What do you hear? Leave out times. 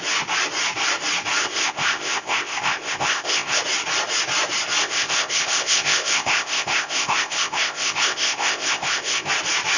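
100-grit sandpaper wrapped around a flat wooden block, sanding the trailing edge of a balsa wood blade by hand to shape an airfoil.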